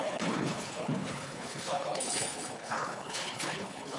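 Indistinct voices in a large echoing hall, with a single sharp knock about a second in.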